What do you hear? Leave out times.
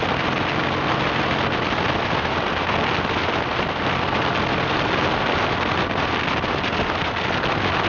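Freshly rebuilt BSA A65 Thunderbolt's 650 cc parallel-twin engine running while the motorcycle is ridden, under heavy wind rush on the handlebar-mounted microphone. The engine note holds steady for stretches and shifts pitch a few times as the speed changes.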